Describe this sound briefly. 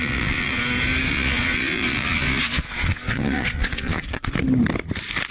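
Snowmobile engine running hard, its pitch rising and falling under the throttle.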